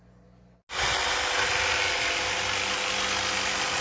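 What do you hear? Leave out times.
Corded jigsaw running steadily as it cuts a thin Kydex plastic sheet.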